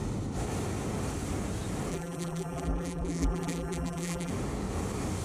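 Hot-air balloon's propane burner firing in a long, loud, steady rushing blast.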